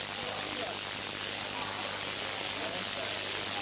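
High-voltage spark discharge from a Tesla-type coil: a continuous, even hiss of branching streamers playing over a disc electrode, with a steady low hum underneath.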